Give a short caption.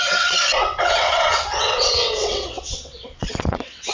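Chickens clucking and Aseel roosters crowing, many calls one after another with short gaps between them.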